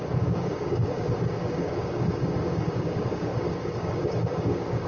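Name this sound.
room tone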